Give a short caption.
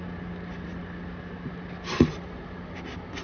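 Light handling noise: small clicks and rustles over a steady low hum.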